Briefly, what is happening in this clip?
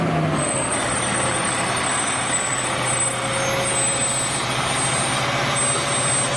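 Fire engines driving past, their diesel engines running loud. The engine note climbs.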